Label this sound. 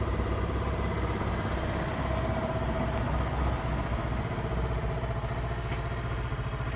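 scooter engine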